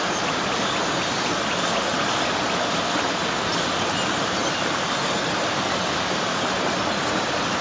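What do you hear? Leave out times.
Small stream flowing and splashing over a low drop at a fallen log into a pool: a steady rush of water.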